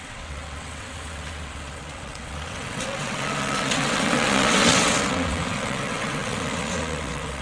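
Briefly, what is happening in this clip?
2013 Range Rover's engine working as the SUV crawls through deep dirt ruts, its revs rising and falling.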